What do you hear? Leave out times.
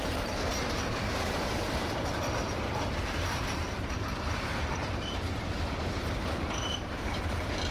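Covered sliding-wall freight wagons rolling past close by.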